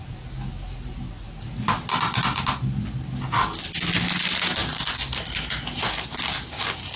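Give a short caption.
Crinkling and rustling of a clear plastic bag of die-cut paper shapes being handled and rummaged through, in quick irregular bursts.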